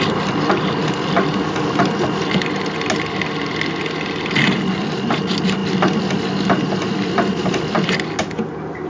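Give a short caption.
Powered jeweller's handpiece running steadily as its fine tip cuts the gold between the stones of a pavé ring, with frequent small sharp ticks of tool on metal.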